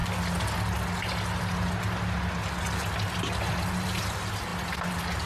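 Steady hiss of light rain with a low hum underneath, and a few faint crunches as boots tread down the limestone fill around a post.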